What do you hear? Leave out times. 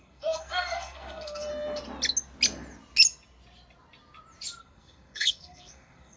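Rosy-faced lovebirds chirping: short, high, sharp chirps at irregular intervals.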